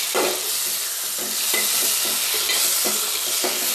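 A spatula stirring and scraping chicken and potatoes in a metal pot, about three strokes a second with a couple of sharper knocks, over a steady sizzle of frying oil. The curry is being sautéed (kosha) until the oil separates.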